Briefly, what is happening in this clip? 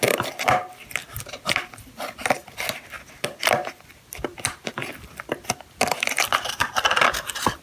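Pink slime being squeezed, poked and stretched by hand, making many small wet clicks and pops.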